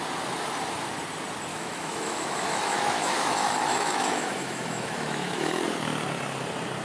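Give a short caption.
Dense, slow-moving road traffic.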